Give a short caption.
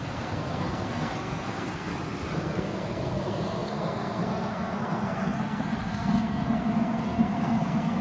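Water washing against the rocks of a shoreline grotto, heard as a steady rushing mixed with wind on the microphone.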